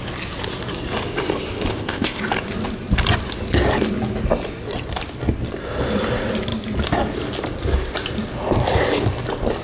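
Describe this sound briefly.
Close-up eating sounds of two people eating rice with prawn sambal by hand: wet chewing and lip smacks, with fingers squishing and mixing the rice, heard as many scattered small wet clicks.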